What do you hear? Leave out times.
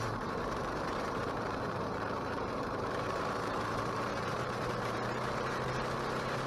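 KTM 1050 V-twin motorcycle engine running while riding, its note rising and falling with the throttle.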